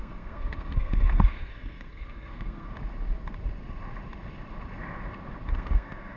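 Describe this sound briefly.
Steel hardtail mountain bike (GT Peace 9'r) rolling down a dirt singletrack.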